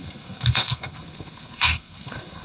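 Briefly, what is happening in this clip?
A few separate, faint computer keyboard key presses.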